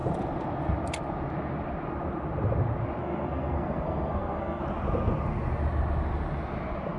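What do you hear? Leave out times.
Steady rumble of traffic crossing a nearby highway bridge, swelling and easing as vehicles pass.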